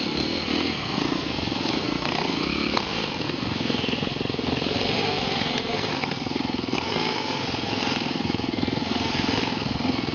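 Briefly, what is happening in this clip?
Enduro dirt-bike engines running close up on a rough trail, the note rising and falling with the throttle.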